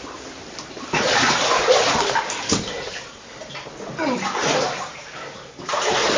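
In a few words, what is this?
wading water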